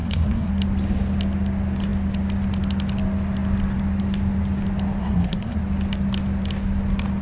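Irregular light clicks and ticks of a plastic air cleaner housing and its bolts being handled, over a steady low hum.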